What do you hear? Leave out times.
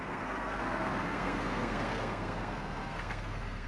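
A car driving up a street and pulling in to stop at the curb.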